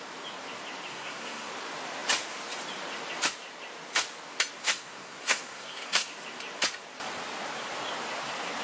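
A small hand shovel striking down into a layer of cut leaves on an earth floor, about eight sharp slaps spread unevenly over a few seconds, over a steady hiss.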